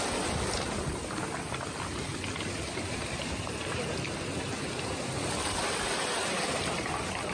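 Small sea waves washing up over a pebble beach and draining back. One surge comes at the start and another, slightly louder, about five and a half seconds in.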